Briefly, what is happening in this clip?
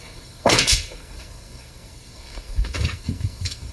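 A cat moving on carpet close to the microphone.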